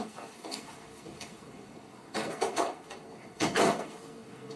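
A door being handled: a few light clacks a little over two seconds in, then one loud, sharp knock just before four seconds.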